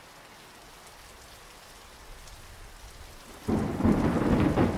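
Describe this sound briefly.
Steady heavy rain splashing into puddles on the ground.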